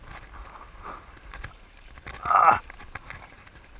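Wind buffeting the microphone and choppy water slapping against an inflatable tender, with small knocks throughout. A short loud burst about two and a half seconds in, dropping in pitch as it fades.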